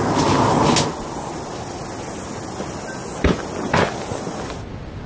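Footsteps crunching on a gravel track, stopping after about a second with a sharp click, then two sharp knocks about half a second apart.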